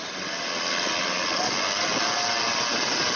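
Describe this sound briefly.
Engine and propeller of a paramotor trike running at high power through takeoff and climb-out.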